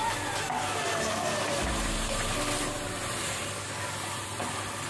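Chicken pieces sizzling in hot oil and ghee in a pressure cooker on high flame, stirred and turned with a spatula. A single sharp tap comes under a second in.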